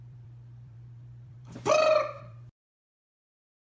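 A man's voice shouts "Boo!" once, loudly, about two seconds in, over a steady low hum. The sound then cuts off abruptly to dead silence.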